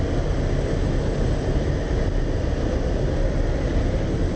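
Steady loud rush of wind and aircraft engine noise through the open door of a small jump plane in flight, buffeting the microphone.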